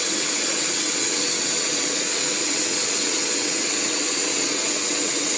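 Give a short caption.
Optimus Crux canister gas stove burning at full gas: a steady, loud hiss and rush from the burner.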